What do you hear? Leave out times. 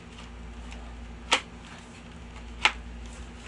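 Sharp plastic clicks and knocks from a half-face motorcycle helmet being handled, its shell and dual-visor parts being moved: six separate clicks, irregularly spaced, over a steady low hum.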